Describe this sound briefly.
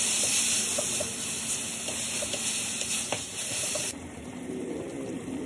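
Beech and oyster mushrooms sizzling in a hot wok while a wooden spatula stirs and scrapes them, with a loud hiss and scattered scrapes.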